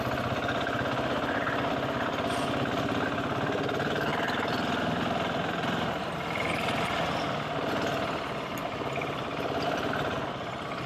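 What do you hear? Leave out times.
GasGas ES700's single-cylinder engine running steadily, with scattered knocks and rattles.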